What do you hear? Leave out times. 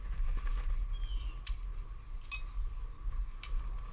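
Rubber mallet tapping on a Mercury Optimax outboard's lower unit to knock it loose from the midsection.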